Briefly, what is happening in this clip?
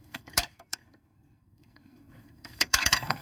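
Steel 12 mm combination wrench clinking and clicking against the nut on a truck's clutch pedal push rod as it is turned and repositioned. The clicks come at irregular intervals.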